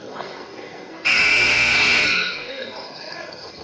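Gym scoreboard buzzer sounding once: a steady horn tone that starts sharply just over a second in and lasts about a second before dying away, over low crowd chatter.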